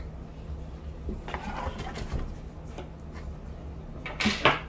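Cardboard shipping box rustling and scraping as an old car radio is set down inside it. There is a rustle about one and a half seconds in and a louder, brief scrape near the end.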